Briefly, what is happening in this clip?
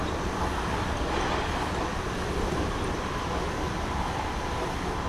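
Onboard running noise of a Seibu 30000 series later-batch electric train with Hitachi two-level IGBT VVVF drive: a steady rolling rumble of wheels on rail at speed, with a faint steady tone above it.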